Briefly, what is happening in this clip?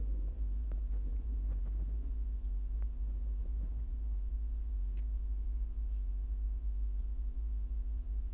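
Steady low electrical mains hum from the sound or recording system, with a few faint clicks.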